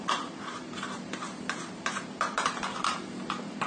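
Irregular light clicks and taps of kitchen utensils and small containers being handled, over a steady low hum.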